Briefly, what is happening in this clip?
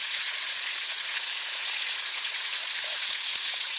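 Pike slices sizzling steadily as they fry in a pan over a campfire.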